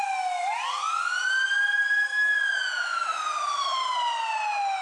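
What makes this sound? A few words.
siren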